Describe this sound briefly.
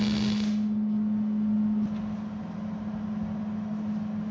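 Wire-feed welder arc crackling and sizzling in bursts.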